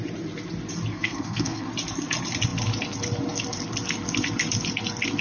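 Canola oil sizzling around a cabbage, carrot and zucchini fritter shallow-frying in a nonstick pan: a steady hiss with many quick crackles and pops.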